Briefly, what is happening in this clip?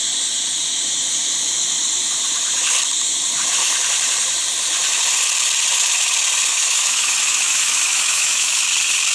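Vacuum cleaner running with a steady, loud hiss of suction.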